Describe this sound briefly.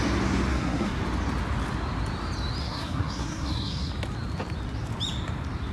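A vehicle passes on the road.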